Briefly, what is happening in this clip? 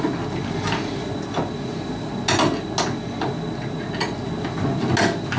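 Hand screwdriver turning screws into a patio door's plastic handle: scattered small clicks and scrapes of the bit and screws.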